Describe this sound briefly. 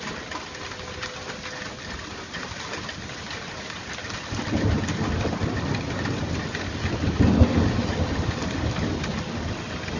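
Thunderstorm: steady rain falling on pavement, with rolling thunder. A faint low rumble comes early.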